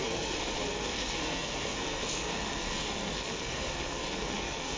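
Steady hiss of room noise, with a few faint clicks.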